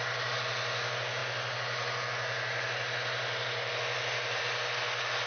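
John Deere 7530 tractor's six-cylinder diesel engine running steadily under load, driving two mowers that cut through standing grass.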